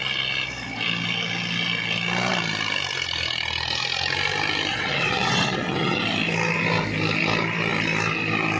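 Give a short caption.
Diesel tractor engines of a Sonalika 35 and a Massey Ferguson straining under heavy load while pulling against each other on a chain.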